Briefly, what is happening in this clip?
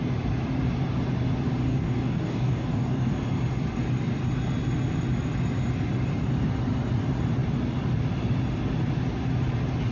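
Cabin noise of a Boeing 777-200LR taxiing, heard inside the cabin over the wing: its GE90 turbofans run steadily at low taxi power. The sound is an even, low hum with faint steady high-pitched whines above it.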